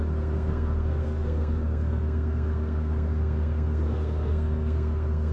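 Steady cabin noise inside an Irizar ie tram battery-electric bus on the move: a constant low hum with a few steady tones over an even road and ride noise.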